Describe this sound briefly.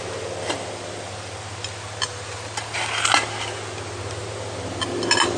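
Cookware being handled on a rock: scattered light clinks and clatters.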